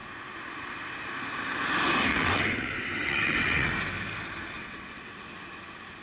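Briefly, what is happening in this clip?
Vehicles passing by.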